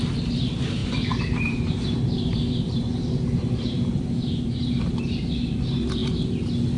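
Small birds chirping faintly over a steady low hum, with a few faint clicks of metal being handled near the end.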